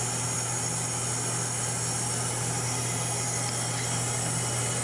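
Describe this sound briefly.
Steady low machine hum with a constant hiss over it, unchanging throughout: workshop machinery running.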